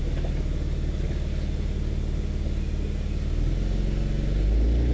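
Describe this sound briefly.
Nissan Xterra's engine running at low revs as it crawls over rocks on a muddy trail.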